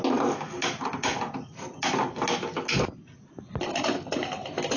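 Knocks and clatter of fresh maize cobs being broken and handled against steel pots, with one heavy thump near the three-second mark. After a short pause come the sharp clicks and scrapes of an aluminium pressure cooker's lid being fitted and locked.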